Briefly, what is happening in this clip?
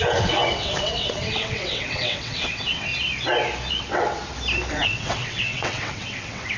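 Songbirds chirping and trilling over and over in the background, with scattered footsteps and shuffling on grass and dirt.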